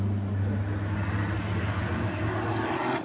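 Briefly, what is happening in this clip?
Racing trucks' diesel engines running hard on the circuit, their drone swelling and easing as the trucks come down the straight.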